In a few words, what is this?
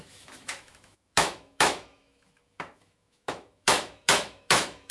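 mallet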